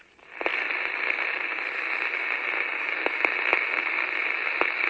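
TV-style static hiss, a steady crackling noise that starts about half a second in, with a few sharp clicks scattered through it.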